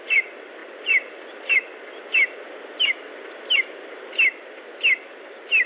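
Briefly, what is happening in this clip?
A lesser spotted eagle chick calling over and over.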